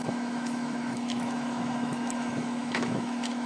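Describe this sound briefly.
Light metallic clicks and taps from a ratchet and socket extension being worked on a spark plug, scattered and irregular.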